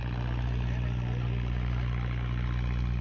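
An engine running steadily, a constant low drone that does not change in pitch or level.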